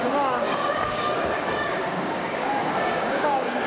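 Crowd of spectators talking over one another, a steady babble with single voices calling out now and then.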